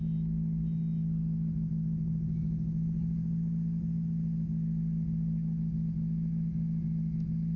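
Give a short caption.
Chevrolet Kadett's four-cylinder engine idling through a straight-pipe exhaust with no mufflers, heard from inside the cabin as a loud, steady low drone.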